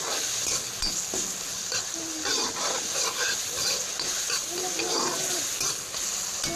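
Chopped tomatoes sizzling in hot oil in a large kadhai, a steady frying hiss, while a metal spatula stirs and scrapes against the pan with frequent clicks and taps.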